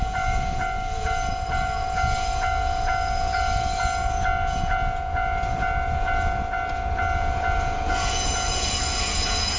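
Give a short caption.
A DE15 diesel locomotive hauling a tourist trolley train passes close by, its engine rumbling low.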